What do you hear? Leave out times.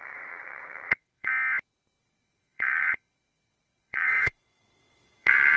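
Emergency Alert System broadcast tones.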